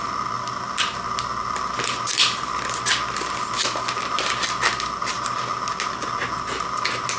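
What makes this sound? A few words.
plastic wrap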